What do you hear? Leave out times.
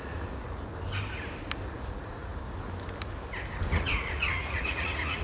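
Small birds chirping on and off over a low steady rumble.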